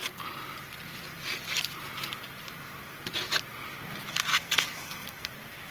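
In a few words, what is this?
filler spreader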